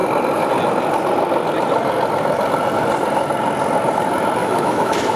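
Steady diesel engine sound from an O gauge model diesel locomotive's onboard sound unit as it hauls a train of wagons at low speed.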